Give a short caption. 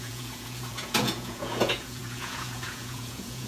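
Dishes and utensils being handled at a kitchen sink.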